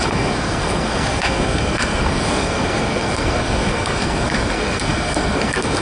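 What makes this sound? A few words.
handled parts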